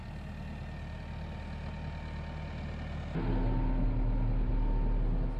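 Kubota tractor engine running steadily. About three seconds in, the sound switches to inside the tractor cab: louder, with a deep, steady drone.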